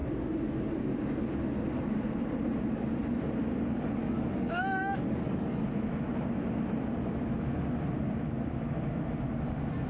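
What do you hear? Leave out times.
Athens metro train running through a tunnel, heard from inside the carriage: a steady, loud rumble of wheels on rails and traction motors that builds slightly as the train goes on.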